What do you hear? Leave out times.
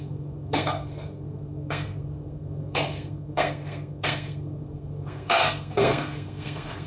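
Soft butter being spooned from a plastic jug into a baking dish of stuffing.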